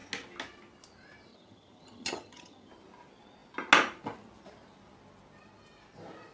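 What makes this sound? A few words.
handling noise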